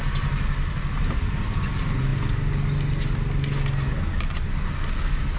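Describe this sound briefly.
Car engine and road noise, a steady low rumble.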